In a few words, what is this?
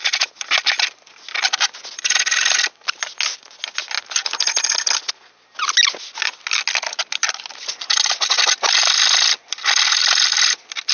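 file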